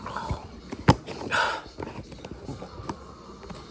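Handling noise: knocks and rustles as a hand-held phone camera is moved about, with one sharp knock about a second in.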